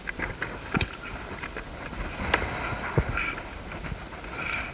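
Wind buffeting the microphone as a steady low rumble, with scattered sharp knocks and clicks from the stranded kayak-trimaran; the loudest comes about three seconds in.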